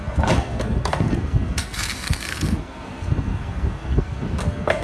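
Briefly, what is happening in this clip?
Automatic steel wire bending and welding machine running through its cycle: repeated clanks and knocks of the forming tools over a steady machine rumble.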